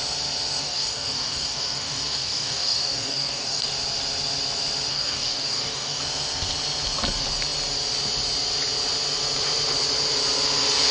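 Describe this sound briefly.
XAircraft X650 quadcopter hovering, its motors and propellers making a steady hum with a high whine.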